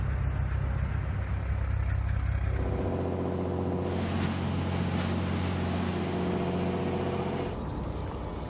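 Motor engines running steadily. About two and a half seconds in, the drone changes to a different, higher set of steady tones, and a rushing hiss joins it from about four to seven and a half seconds in.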